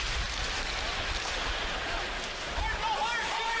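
Arena sound from live ice hockey play: a steady hiss of crowd noise over a low rumble. A raised voice calls out near the end.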